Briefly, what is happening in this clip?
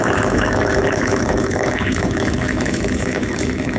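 Water poured from a glass kettle into a ceramic mug holding a tea bag.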